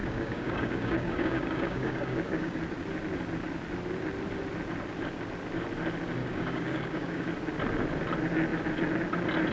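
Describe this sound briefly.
Citroën C2 VTS rally car's 1.6-litre four-cylinder engine heard from inside the stripped cabin, driven hard on a gravel stage, with a steady hiss of gravel under the car.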